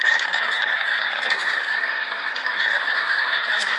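Sound track of news footage filmed during a strong earthquake: a loud steady rushing noise with faint scattered clicks and ticks.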